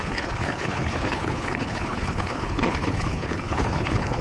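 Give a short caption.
Continuous noise of riding a bicycle: tyres rumbling and crackling over the road surface, with wind buffeting the microphone.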